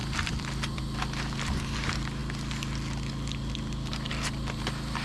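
Metal tongs clicking and aluminium foil crinkling as a foil-wrapped baked potato is handled, with a knife scraping against it and tapping on a wooden cutting board; a steady low hum runs underneath.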